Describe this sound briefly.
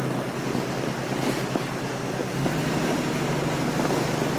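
A four-wheel-drive truck driving on a snow-covered logging road: its engine runs steadily, swelling and easing by turns, over the rushing noise of the tyres in the snow. Wind buffets the microphone.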